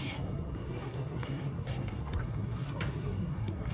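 Spinning reel being cranked to bring in line, light ticks over lapping water, with a steady low hum underneath.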